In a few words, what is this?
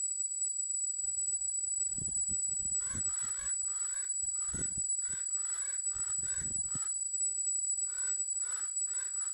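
animal calls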